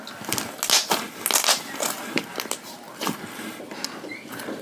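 Pink slime being stretched and squeezed by hand, giving a string of sharp clicks and pops, the loudest about half a second in and again a little later.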